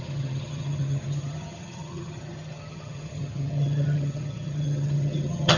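Diesel engine of a Komatsu PC45MR mini excavator running steadily while the sunken machine works its arm to lever itself out of the mud, the engine getting louder about three and a half seconds in. Two sharp knocks come near the end.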